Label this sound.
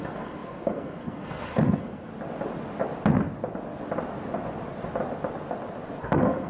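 fireworks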